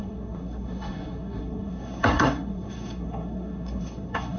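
Two sharp clinks of a utensil against a cooking pot a little past halfway, then two lighter ones near the end, over a steady low hum.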